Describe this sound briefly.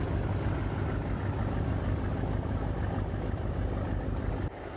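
Ship's engine droning steadily under the rush of churned water along the hull, with some wind on the microphone.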